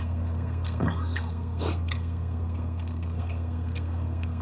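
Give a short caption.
Close-miked eating by hand: wet chewing, mouth clicks and small squishy sounds from two people eating grilled chicken and fried spring rolls, over a steady low hum.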